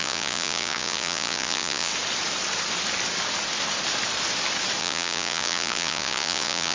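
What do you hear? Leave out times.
Gentle steady rain: an even hiss of rainfall with scattered small drop ticks, unchanging throughout.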